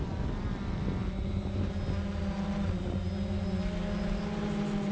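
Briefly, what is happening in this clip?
Quadcopter drone's electric motors and propellers whining, heard from the onboard camera, the pitch rising and falling repeatedly as the throttle changes.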